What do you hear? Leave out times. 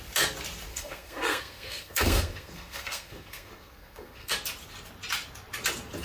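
Wire cutters snipping and pulling wiring out of a furnace's sheet-metal cabinet: an irregular scatter of sharp clicks and small knocks.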